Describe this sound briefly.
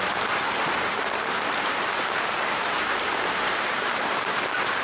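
Steady rain falling on standing floodwater and wet grass: an even hiss with scattered louder drops.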